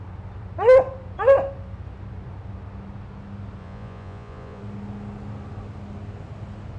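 A dog barks twice, two short, sharp barks less than a second apart, over a steady low hum.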